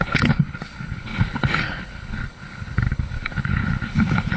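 Snowshoes tramping through deep, soft snow: low muffled crunching and shuffling, with a cluster of sharp knocks about a third of a second in and another single knock a little later.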